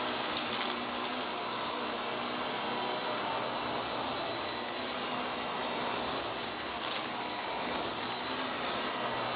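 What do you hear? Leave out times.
Upright vacuum cleaner running steadily with a high motor whine, its floor head pushed back and forth over carpet, sucking up spilled dust and dirt, with a couple of sharp clicks as grit is drawn in.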